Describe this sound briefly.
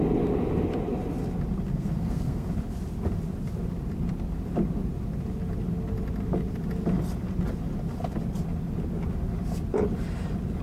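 A 583-series electric sleeper train running at speed, heard from inside the car near a motor bogie: a steady low rumble of wheels and traction motors.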